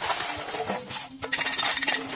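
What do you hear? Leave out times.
A metal hand scoop scraping gritty concrete mix out of a wheelbarrow and tipping it into the mould of a manual paving-block press: a run of irregular scrapes and rattles.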